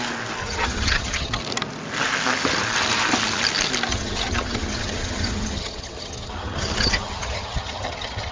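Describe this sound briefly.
Shark Navigator XL upright vacuum running and sucking up a pile of confetti, lint and debris through its hose wand.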